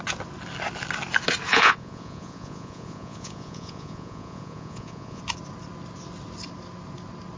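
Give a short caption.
Cardboard box and clear plastic blister tray of a phone ring holder being opened and handled: repeated bursts of rustling, crinkling and scraping with a few sharp clicks.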